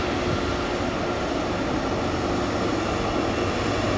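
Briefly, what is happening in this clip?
Twin jet engines of a Japan Airlines Boeing 777 running at low thrust as it taxis on the runway: a steady rush with high, even whining tones.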